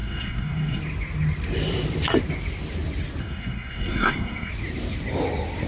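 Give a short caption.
Metal kitchen tongs clicking against enamel bowls and a metal plate while breaded chicken nuggets are served.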